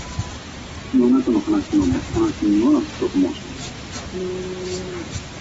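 Graphite pencil drawing on paper: faint, short scratching strokes, several in the second half, under a quiet voice talking in the background.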